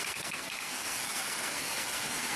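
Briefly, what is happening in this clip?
Steady background hiss with a few light clicks and taps of hand tools on a wooden workbench: tape measure, pen, steel rule and square being handled and set down on the wood.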